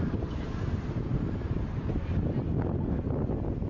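Wind buffeting the microphone of a camera carried on a moving bicycle: a steady, loud low rumble.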